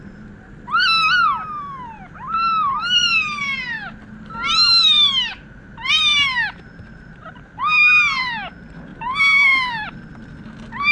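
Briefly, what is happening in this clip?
Very young kittens mewing over and over.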